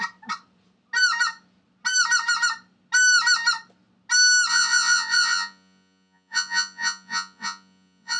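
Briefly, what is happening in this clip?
Greater white-fronted goose (specklebelly) calls.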